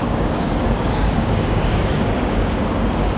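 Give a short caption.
Steady rushing of wind on the microphone mixed with sea washing against shoreline rocks.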